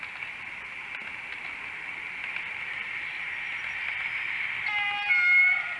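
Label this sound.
model train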